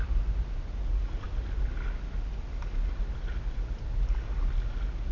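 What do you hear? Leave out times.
Canoe being paddled across a lake.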